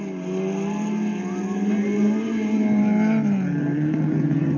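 Rallycross car engine running hard on a dirt track, its pitch dipping and climbing with the throttle, then dropping about three and a half seconds in and holding lower.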